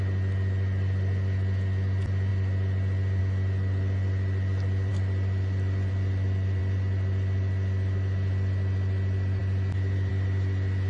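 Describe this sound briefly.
Steady, loud low mechanical hum with a faint high whine above it, unchanging.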